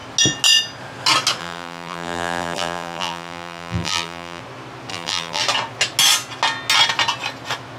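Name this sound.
metal parts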